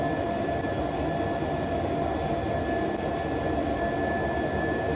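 Steady rushing fan or ventilation noise with a thin, constant high whine running under it.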